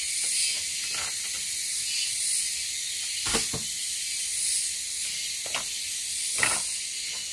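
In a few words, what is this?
insects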